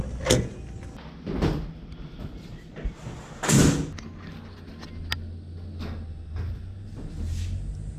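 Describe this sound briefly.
Metal clanks and knocks in a truck's cargo box as the pallet load is secured with a cargo bar and ratchet straps in the wall tracks, over a low steady rumble.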